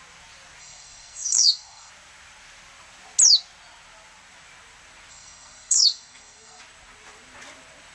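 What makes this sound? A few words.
white-eye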